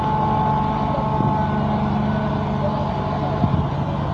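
Diesel engine of a truck-mounted mobile crane running steadily under load while it holds a lifted boat.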